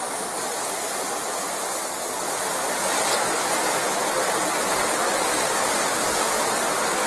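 River rapids rushing steadily over rocks. The rush grows a little louder about two and a half seconds in.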